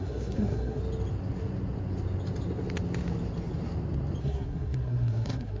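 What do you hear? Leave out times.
An Isuzu Erga Mio city bus's diesel engine heard from inside the bus while it runs along.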